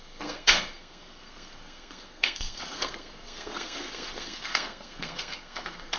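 Wooden cupboard or wardrobe doors being handled: a sharp click about half a second in, then a run of knocks and rattles.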